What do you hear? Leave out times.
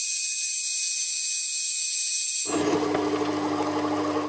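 Metal lathe machining a metal bar: a high-pitched whine and hiss as the bar is drilled.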